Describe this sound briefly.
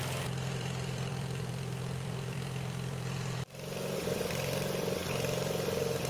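Boom truck's engine running steadily while its crane hoists a section of the bow.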